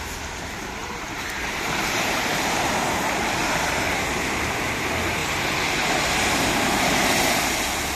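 Sea surf washing onto a sandy beach, swelling about two seconds in and easing off near the end, over a low rumble of wind on the microphone.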